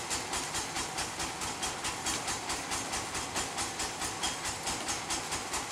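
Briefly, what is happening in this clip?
Large log band saw running steadily, with a fast, even pulsing in its sound.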